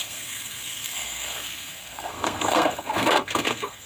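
Cookware being handled on a gas stove: a pan and a metal utensil clatter and scrape against the stove grate in a quick cluster of sharp knocks about halfway through, over a faint steady hiss.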